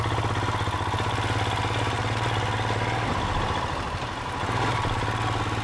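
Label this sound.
motorcycle engine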